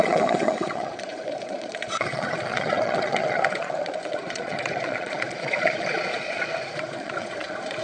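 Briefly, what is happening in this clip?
A scuba diver's regulator breathing heard underwater.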